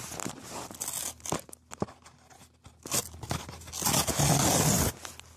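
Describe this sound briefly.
Cardboard shipping box being opened by hand: irregular scraping, crackling and clicking of the box.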